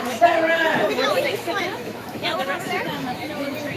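People talking close by, several voices overlapping in chatter, loudest in the first couple of seconds.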